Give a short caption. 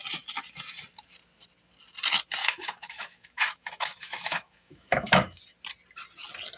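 Scissors cutting paper.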